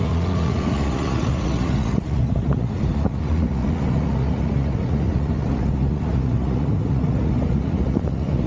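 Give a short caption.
Motor scooter engines running and riding along a road in a group, with road noise.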